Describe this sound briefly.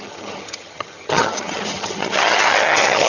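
Mountain bike passing close by on a wet dirt trail.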